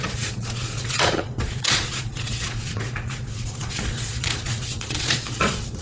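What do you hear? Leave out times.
A sheet of A4 paper being folded back and forth into pleats by hand, rustling and crinkling as the creases are pressed down.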